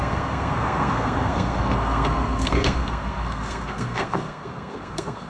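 A few small plastic clicks and taps as the transducer mount and cable are handled, over a low rumble that fades out about four seconds in.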